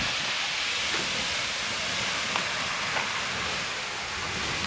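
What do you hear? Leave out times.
Beehive Geyser erupting: a steady rushing hiss of its water-and-steam column jetting from the cone, with a low rumble beneath.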